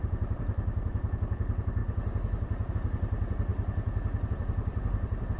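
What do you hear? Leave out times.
Quad bike engine idling steadily, a fast even low pulse.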